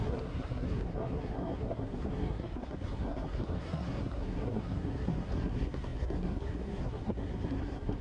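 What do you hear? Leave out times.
Motor scooter riding over a rough dirt and gravel track, its engine and tyres running steadily under wind buffeting the microphone.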